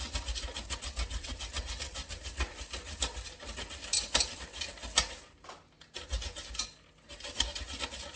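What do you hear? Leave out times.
Carrots being grated on a hand grater: fast, rasping back-and-forth strokes in long runs, stopping briefly a few times, with the shreds falling into a pan below.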